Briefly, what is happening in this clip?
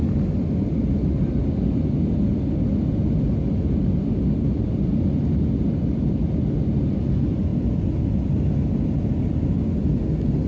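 Steady roar of an Airbus A321's jet engines and rushing air, heard from inside the passenger cabin during the climb after takeoff.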